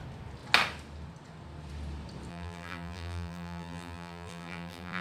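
A person eating with her hands: soft, wet chewing with a few faint clicks, and one sharp click about a second in that is the loudest sound, over a steady low hum.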